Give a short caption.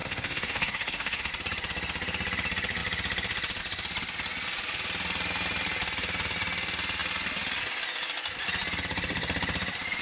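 Handheld demolition hammer (jackhammer) chiselling into concrete and stone, running in long hammering bursts.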